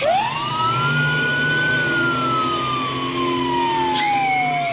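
A siren wail: the pitch climbs quickly, holds for a moment, then slides slowly down for about three seconds.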